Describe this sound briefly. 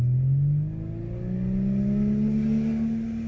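Toyota 1JZ-GTE turbocharged straight-six with a Borg Warner S366 turbo, running low boost, heard from inside the cabin of a manual IS300 as it accelerates.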